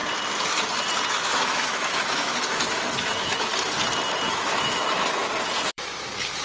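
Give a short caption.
Outdoor vehicle noise: heavy vehicle engines running, with voices in the background.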